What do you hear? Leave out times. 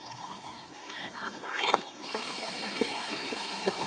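Birds calling.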